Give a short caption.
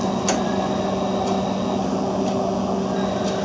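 Steady mechanical hum of a running room appliance with a thin high whine, and a few faint clicks and taps from the steel pistols being handled.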